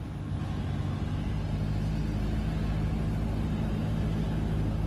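Cessna 172's four-cylinder piston engine and propeller droning steadily in flight, heard from inside the cabin.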